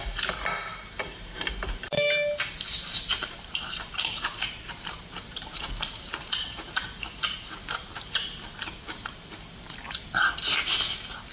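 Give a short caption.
Close-miked eating of garlic-topped lobster by hand: wet chewing and mouth clicks, with small taps and clicks of shell and plate, many sharp clicks in quick succession.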